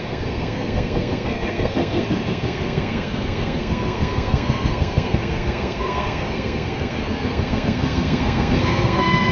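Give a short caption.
Two express trains crossing on a double line. First the wheels of a passing train clatter steadily.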